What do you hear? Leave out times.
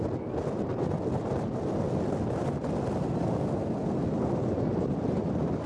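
Wind buffeting the microphone: a steady, rough noise without any pitch.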